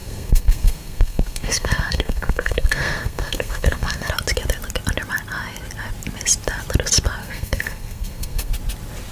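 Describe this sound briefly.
Close-miked ASMR whispering, with many small sharp clicks and taps from a makeup sponge being handled near the microphone.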